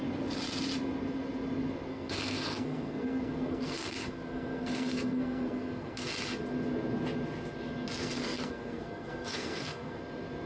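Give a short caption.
Electric arc welding on a steel motorcycle frame.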